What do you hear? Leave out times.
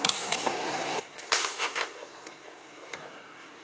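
Steel parts of a small homemade roller bender clinking and clicking as they are handled and a bolt is turned with a hex key.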